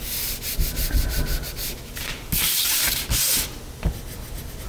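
Caran d'Ache Neocolor water-soluble wax crayon scribbling and rubbing on paper: faint scratchy strokes, with two louder strokes near the middle and a couple of light taps.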